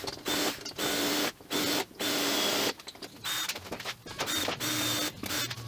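A handheld power tool, run against the rusty steel of the VW bus's front frame in about eight short bursts of up to a second each, starting and stopping with a steady whine while the frame metal is stripped.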